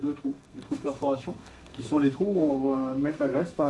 Le Bourg, Le Mage, France - Girouettier
Enregistrement dans l'atelier de Thierry Soret, Girouettier, Le Mage dans l'Orne. Dans le cadre de l'atelier "Ecouter ici ) ) )". Enregistreur Zoom H6 et paire de micros Neumann KM140.